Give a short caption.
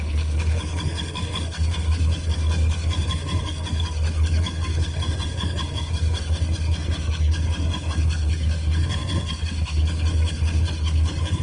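1964 Mercury Montclair's 390 FE big-block V8 idling steadily just after a cold start.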